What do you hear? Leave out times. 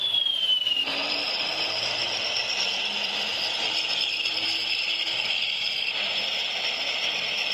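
High-pitched whine of scale RC model electric drive motors and a hydraulic pump running.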